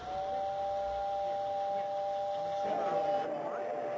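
S gauge model train locomotive whistle blowing a steady two-note chord, sounding just after the start and held without a break.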